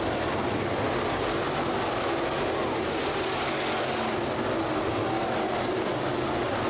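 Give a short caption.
A pack of dirt-track race cars with GM 602 crate V8 engines running at racing speed around the oval, a steady loud engine din.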